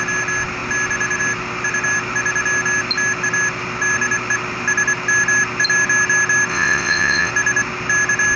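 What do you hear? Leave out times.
Morse code (CW) received on shortwave around 14 MHz, in the 20-metre amateur band, played by a smartphone software-defined radio app.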